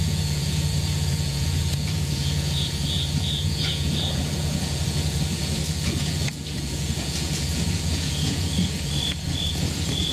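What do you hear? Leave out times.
Horse trotting on soft sand arena footing, its hoofbeats faint under a steady low rumble.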